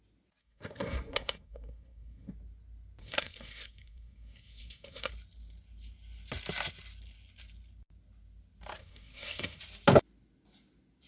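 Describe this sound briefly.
Plastic wrap and bags around packs of cookie dough rustling and crinkling as they are handled in an open refrigerator, over a low hum.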